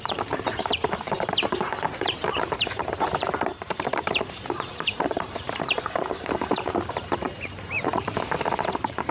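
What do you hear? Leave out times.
A group of ducklings peeping and pecking in a plastic basin, their calls mixed with a dense patter of small taps from bills and feet on the plastic.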